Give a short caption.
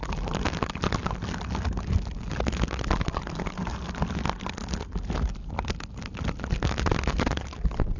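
Tinsel pipe cleaner rubbed and scraped right against the ear of a binaural microphone, a dense crackling scratch with a rumble from the contact.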